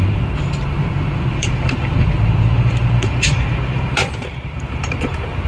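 Stereo wires and their crimp connectors clicking and rattling as they are handled and fitted, with a sharp click about three and a half seconds in, over a steady low hum.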